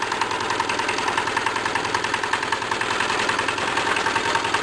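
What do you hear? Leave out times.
Engine driving a tuber-washing machine's rotating perforated stainless-steel drum and brushes, running steadily with a rapid even beat, over water splashing and spraying inside the drum.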